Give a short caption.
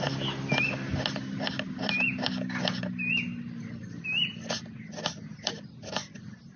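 Scattered light clicks and taps.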